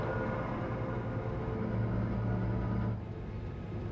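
Electric towing locomotive (a canal "mule") running along the lock, a steady low mechanical hum that grows louder for about a second midway and then eases off.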